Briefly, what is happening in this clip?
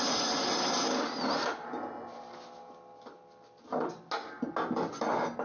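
Cordless impact wrench hammering on a mower blade bolt in two loud runs.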